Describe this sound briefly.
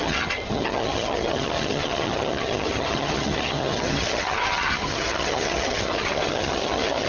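Footplate noise of a GWR King class four-cylinder 4-6-0 steam locomotive under way: a loud, steady hiss and rush of steam over the running of the engine, with occasional knocks and wheel clatter over the rail joints.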